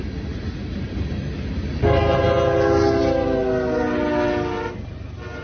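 Freight train cars rolling past; about two seconds in, a CSX diesel locomotive's air horn starts abruptly and sounds a chord for about three seconds, its notes shifting once partway, then drops away.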